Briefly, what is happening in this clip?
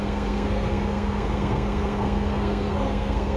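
Seibu 2000 series electric train running, heard inside the passenger car.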